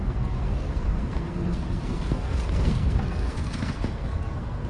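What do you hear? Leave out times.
Outdoor city ambience on a walk.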